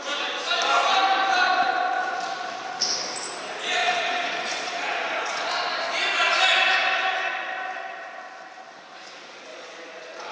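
Shouting voices of futsal players ringing through a sports hall during play, in three long spells, with thuds of the ball on the court.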